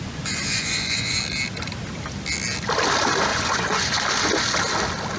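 Water lapping and splashing against a kayak's hull, with small irregular splashes starting about two and a half seconds in over a faint steady hiss.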